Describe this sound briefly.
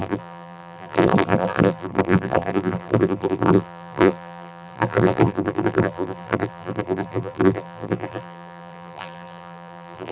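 Typing on a computer keyboard: two runs of quick keystrokes.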